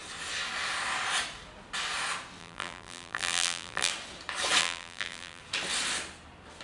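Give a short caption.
Stainless steel kitchen knife slicing through sheets of paper in a sharpness test.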